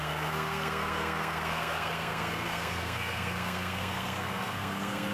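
A steady low motor hum whose pitch drifts slowly.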